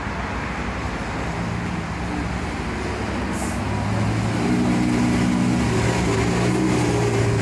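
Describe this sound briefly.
Car engines running at low revs.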